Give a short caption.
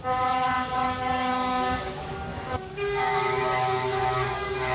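Truck air horns sounding.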